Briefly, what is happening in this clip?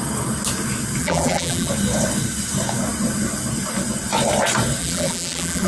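Wooden spatula stirring sauce in a stainless-steel pot, scraping and knocking against the pot's sides, over a steady low hum.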